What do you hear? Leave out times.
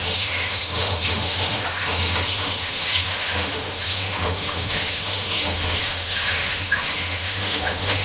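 Kitchen tap running, water splashing steadily into the sink.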